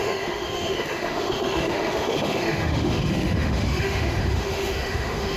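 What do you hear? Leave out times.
Covered hopper cars of a long freight grain train rolling past at speed: steel wheels rumbling and clicking rhythmically over the rail, with a thin steady wheel squeal.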